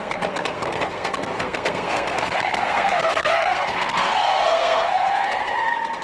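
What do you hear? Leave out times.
Tyres squealing under hard emergency braking.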